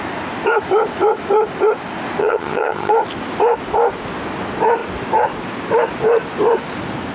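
A dog barking in a steady run of about fifteen short barks, two to three a second, starting about half a second in with a brief pause partway through.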